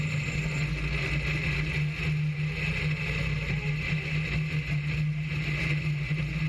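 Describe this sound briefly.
Brisca F1 stock car's V8 engine running at a steady, even pitch, heard loud and close from a camera mounted on the car.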